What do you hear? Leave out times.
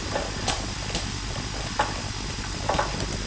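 Irregular clinks and knocks as a chrome cross-handle mixer tap and its fittings are handled and fitted against a sink, metal tapping on metal and on the sink body.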